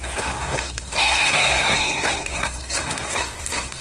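A runner breathing out through his open mouth, one long breath about a second in that lasts about a second, steady rather than panting. Footfalls tap at intervals.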